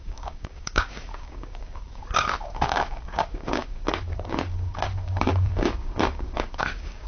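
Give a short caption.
Close-miked biting and chewing of a white chalk bar: dense, crackly crunching as pieces snap off and are ground between the teeth.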